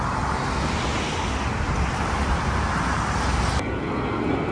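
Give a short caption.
Steady outdoor rushing noise.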